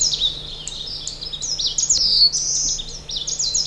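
Birds chirping: a rapid, overlapping run of short, high-pitched chirps, many of them sliding downward in pitch.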